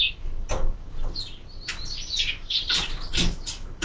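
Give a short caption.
Eurasian tree sparrows chirping in rapid runs of short, high notes as they squabble over a feeder, with sharp knocks and wing flutters from birds landing and pecking at it.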